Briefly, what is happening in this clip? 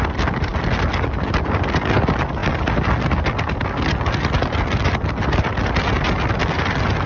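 Steady rush of wind on the microphone with road noise from a moving car.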